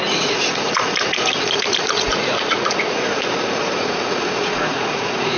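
Light, irregular clicks and taps of plastic sauce bottles against a plastic blender jar as sauces are squeezed and poured in. They come as a quick run of about a dozen through the first half, then give way to a faint steady hiss.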